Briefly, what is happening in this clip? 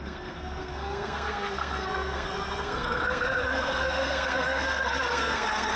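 Volantex Atomic 792-4 RC race boat's brushless electric motor whining at speed on a 3S LiPo, growing steadily louder as the boat comes closer.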